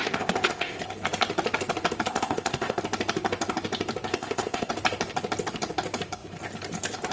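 Ceramic plate worked rapidly back and forth against another dish to beat a mixture between them: a fast, even rattle of china on china, about ten strokes a second.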